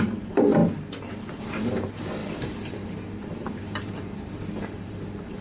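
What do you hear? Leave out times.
Metal cutlery clicking and scraping against a plate of rice.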